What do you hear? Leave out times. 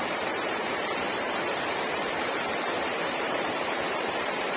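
Steady rain falling, an even rushing hiss with no breaks or gusts. A thin, steady high-pitched hiss runs through it.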